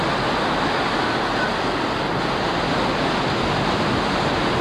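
Ocean surf breaking and washing through the shallows: a steady rush of water noise.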